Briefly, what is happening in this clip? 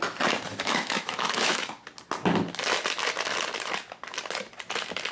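Foil blind-box bag crinkling as hands pull it from its cardboard box and work it open, in several loud bursts of crackle.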